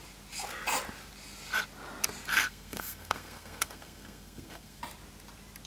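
A baby bouncing in a doorway jumper, the harness and straps giving short scratchy rubbing and creaking sounds. The sounds come irregularly through the first few seconds and then thin out.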